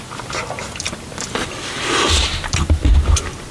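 Close-up chewing and wet mouth sounds of people eating soft, cream-filled doughnuts, faint at first, then a cluster of louder clicks and low thumps from about one and a half seconds in.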